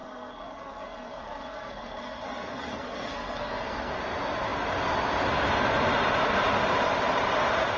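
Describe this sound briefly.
Freight wagons rolling past on the track, a steady noise of wheels on rail.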